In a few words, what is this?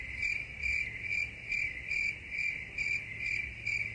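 chirping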